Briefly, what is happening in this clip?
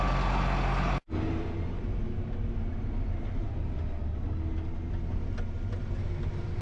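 Large diesel farm machinery running steadily with a low engine drone and machinery noise.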